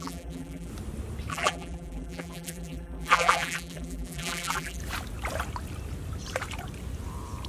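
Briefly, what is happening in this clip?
Shallow muddy water splashing and sloshing irregularly as a person wades through it and works a bamboo plunge basket, with a few louder splashes.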